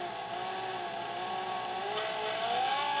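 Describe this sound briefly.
Handheld power drill running slowly in reverse, a drill-out extractor bit cutting into a broken M10 exhaust manifold stud in a KA24DE cylinder head. A steady motor whine whose pitch wavers slightly as the trigger and load change.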